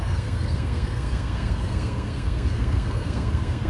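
Steady low rumble with a faint hiss above it: ambient background noise, with no distinct events.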